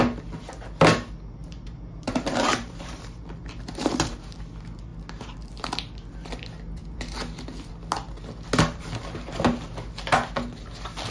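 Cardboard and plastic packaging of a boxed laptop charger being opened and handled: a series of irregular crinkles and sharp knocks. The loudest come about half a second in and again around eight and a half to ten and a half seconds in.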